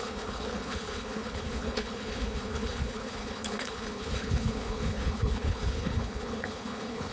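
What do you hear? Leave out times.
A honeybee swarm buzzing in a dense, steady drone, the bees agitated as their cluster in the tree is disturbed with a pole.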